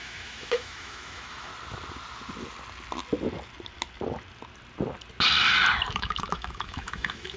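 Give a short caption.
Sparkling water poured from an aluminium can into a metal cup.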